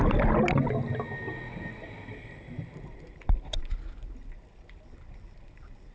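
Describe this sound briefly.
Scuba diver's exhaled bubbles rushing out of the regulator underwater.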